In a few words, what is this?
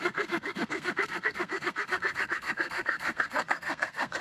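hand saw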